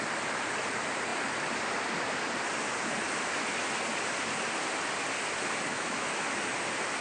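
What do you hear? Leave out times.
Waterfall and creek water pouring and splashing over rocks: a steady, unbroken rush.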